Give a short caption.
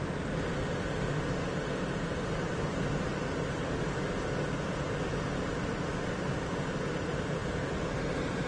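A car's engine and tyres on paved road heard from inside the cabin while driving at a steady speed: a steady, even rumble that does not change.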